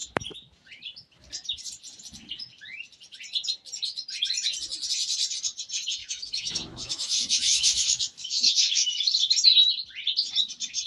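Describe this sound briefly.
A flock of European goldfinches chirping and twittering together in a dense, high chatter.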